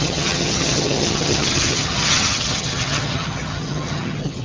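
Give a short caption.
Small turbine jet engine on a half-scale radio-controlled Fox glider, running as the model flies passes.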